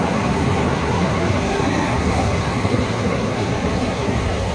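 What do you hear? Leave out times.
Passenger train running along the track, a steady rumble of wheels on the rails.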